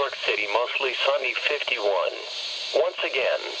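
Speech only: a voice reading the weather broadcast, heard through a Midland NOAA weather radio's speaker.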